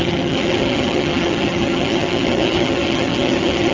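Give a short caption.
Fadal 914-15 XT vertical machining center powered up with its spindle stopped, humming steadily. A higher whine comes and goes as the axes are jogged with the handwheel.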